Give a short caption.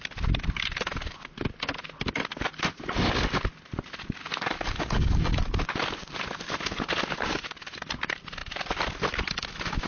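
Irregular clanks, knocks and rattles of metal support bars and the pull-out bunk end being set up on a Rockwood pop-up camper, with canvas rustling.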